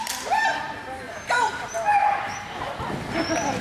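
A dog barking several times in short calls, about a second apart, over people's voices in the background.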